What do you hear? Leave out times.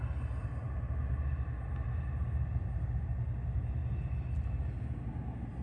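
Wind buffeting the microphone in a steady low rumble, over the faint running of a freight train's diesel locomotives approaching in the distance.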